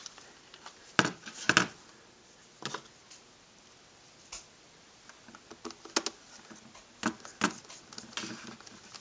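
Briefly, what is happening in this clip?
Scattered plastic clicks and knocks of a handheld multimeter's back cover and tilt stand being handled and snapped back into place.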